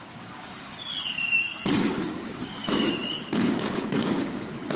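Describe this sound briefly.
Fireworks going off.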